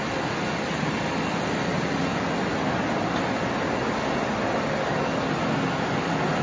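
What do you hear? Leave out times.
The steady, dense noise of a ship's engine room with its machinery running, engines, pumps and blowers together, with faint steady hums underneath. It grows slowly louder as the walk nears the big engine units.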